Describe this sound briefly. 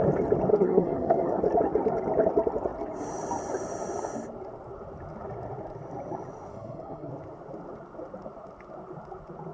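Scuba diver breathing through a regulator underwater.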